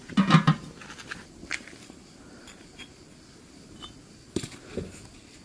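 A thin metal tray clattering and ringing briefly as it is set down on a metal cooking pot, about half a second in, followed by a few light clicks. Near the end come two short knocks of bricks being set down on the ground.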